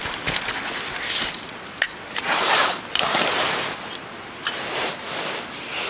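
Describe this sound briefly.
Camp gear handled on a wooden slat table.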